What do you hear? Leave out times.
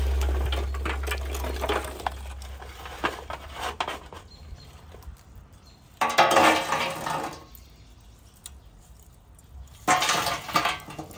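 Intermittent clatter and scraping of dishes and utensils, in short separate bursts.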